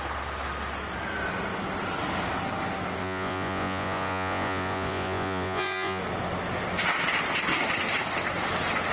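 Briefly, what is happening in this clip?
Big diesel engines of a Komatsu PC1250 excavator and a Caterpillar 777F haul truck running hard as the excavator loads rock.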